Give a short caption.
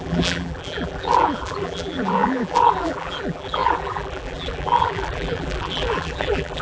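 Wolves in a dominance encounter: an alpha female forces submission from a daughter.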